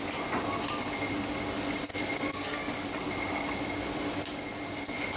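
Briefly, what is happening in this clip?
Kitchen scissors snipping soft marshmallows into small pieces over a bowl, an irregular run of short snips and clicks of the blades, with the odd light knock against the bowl. A steady low hum runs underneath.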